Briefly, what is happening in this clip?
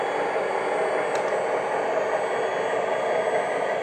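Steady mechanical running noise from a four-axle radio-controlled tipper truck as it lowers its empty bed and pulls forward.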